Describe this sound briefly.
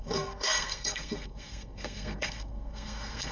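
Handling noise of a hand-held phone moving through the vine foliage: scattered sharp clicks and light rustling.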